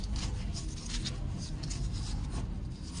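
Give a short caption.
Steering tie rod end being turned by hand onto the threaded tie rod of a Renault Espace IV: irregular scratchy rubbing and small clicks of metal thread and gloved hands, over a low steady hum.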